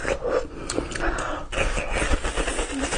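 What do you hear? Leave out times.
Biting and chewing a soft blue ice cream bar close to the microphone, with a dense run of small mouth clicks.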